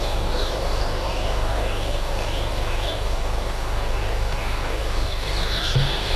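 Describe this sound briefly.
Small birds singing in the riverside trees: repeated trills and quick runs of short falling notes from several birds, over a steady low hum.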